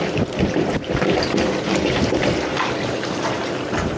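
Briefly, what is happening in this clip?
Kitchen faucet running in a steady stream onto fish pieces on a plastic cutting board as they are rinsed and scaled by hand, with frequent short clicks and knocks of the fish and knife on the board.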